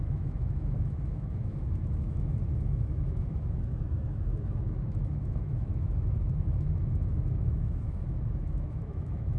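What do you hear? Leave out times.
Steady low rumble of a car's tyres and engine heard from inside the cabin while driving on a snow-covered road.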